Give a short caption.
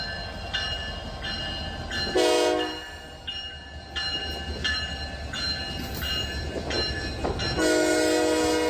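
Horn of Norfolk Southern 911, an EMD SD70ACe diesel locomotive, sounding the grade-crossing signal: long, long, short, long.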